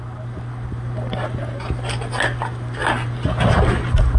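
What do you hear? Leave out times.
Handling noises as plant pots or cuttings are moved about: scattered light clicks and taps.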